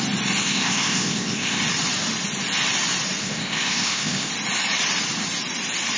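Hand-pump pressure sprayer misting water onto the soil of seedling polybags: a steady hiss of spray.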